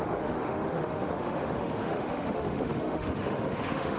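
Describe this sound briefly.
Helicopter flying low past: steady rotor and engine noise, with wind buffeting the microphone.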